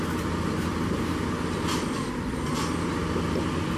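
Airliner's jet engines running at taxi power: a steady low rumble.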